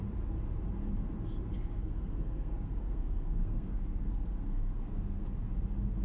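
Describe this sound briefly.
Steady low road rumble of a car driving on a highway, heard from inside the cabin: engine and tyre noise.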